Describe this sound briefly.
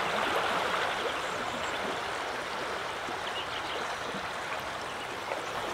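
A shallow stream running over pebbles and stones: a steady rushing of water that swells and eases a few times.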